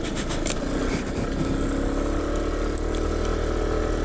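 Small motor scooter's engine running at steady throttle as it climbs a gravel road, its note settling into an even hum about one and a half seconds in.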